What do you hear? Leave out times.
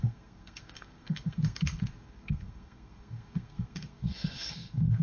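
Computer keyboard typing: uneven key clicks and soft knocks at an irregular pace.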